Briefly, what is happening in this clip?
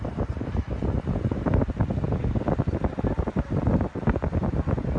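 Wind buffeting the microphone of a phone filming from a moving car, a loud steady rumbling rush mixed with road noise.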